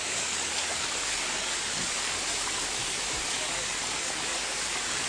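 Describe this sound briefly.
Steady rush of fast-flowing water from a rain-swollen stream running down from a waterfall, a sign the falls are carrying a lot of water.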